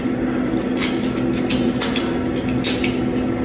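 Scattered light clicks and cracks of crab leg shell being handled and pried apart while eating, over a faint steady hum.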